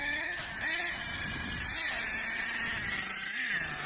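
Small two-stroke nitro engine (LRP ZR.30) of an RC monster truck revving up and down in short blips, then holding a steadier pitch that drops a step lower near the end.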